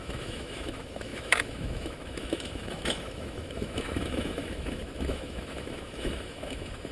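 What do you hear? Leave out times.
Mountain bike riding over a bumpy forest dirt trail: a steady rumble of tyres and rushing air, broken by sharp knocks and rattles from the bike over roots and bumps.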